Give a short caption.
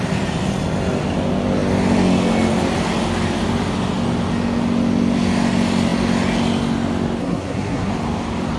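Road traffic: a steady stream of motor scooters and cars passing close by, engines swelling and fading as each one goes past.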